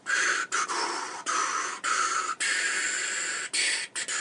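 A person blowing a relaxed airstream through the lips with no instrument, tonguing it into a series of whooshing notes whose hissy pitch rises and falls as the tongue is raised and lowered, tracing a tune in the air: a trumpet wind-patterning exercise.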